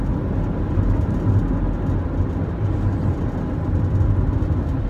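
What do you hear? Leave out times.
Road noise inside a moving car's cabin: a steady low rumble of engine and tyres on the road. A few short low thumps stand out.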